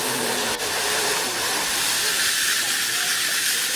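Zip-line trolley running along a steel cable: a steady, even hiss.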